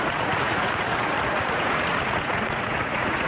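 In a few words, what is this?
audience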